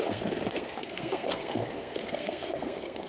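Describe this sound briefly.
Shallow rocky creek gurgling and trickling over stones.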